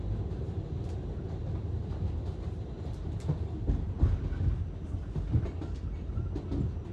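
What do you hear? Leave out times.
R46 subway car running along the track.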